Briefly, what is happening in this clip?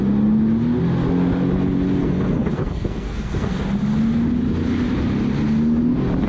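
Sea-Doo jet ski engine running at speed, its pitch rising and falling again and again, over a rush of wind and spray.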